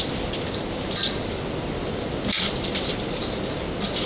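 Hands mixing moss and sphagnum potting substrate in a stainless steel bowl: faint rustles, one about a second in and a louder one about two and a half seconds in.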